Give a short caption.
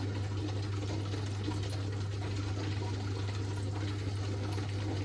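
More powerful aquarium filter running: a steady low electric hum under a constant wash of moving water.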